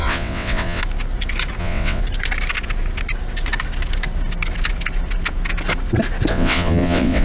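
Light clicks and rattles of a plastic speaker housing being handled during reassembly, with a few duller knocks near the end.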